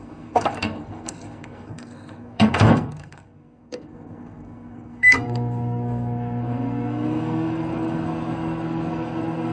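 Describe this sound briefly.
Microwave oven being loaded and started: a run of knocks and clunks.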